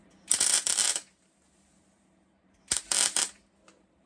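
MIG welder laying two short tack welds, each a burst of crackling arc lasting about half a second, the second near three seconds in, fixing a small steel patch disc over a hole in a van's tailgate panel.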